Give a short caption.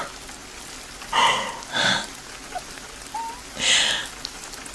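A woman's breathing.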